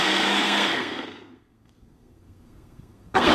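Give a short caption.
Single-serve blender running at full speed through a jar of oats, banana and egg.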